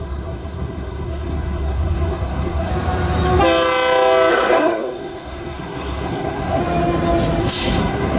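Union Pacific diesel locomotives hauling a container train approach and pass close by, their engines rumbling and growing louder. About three and a half seconds in, the lead locomotive sounds one horn blast of several tones, about a second and a half long and the loudest sound of all. Engine and wheel noise then build again as the locomotives roll past, with a brief hiss near the end.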